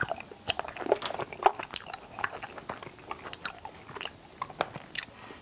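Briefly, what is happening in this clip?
Close-miked biting and chewing of strawberry Chapssaltteok Ice, frozen mochi rice cakes filled with ice cream, with many irregular wet clicks and crunches.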